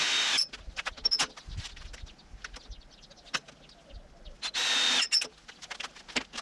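Two short bursts from a hand-held power tool, one at the start and one about four and a half seconds in, each ending with a sharp click, amid scattered metallic clicks and clanks from work on the steering parts.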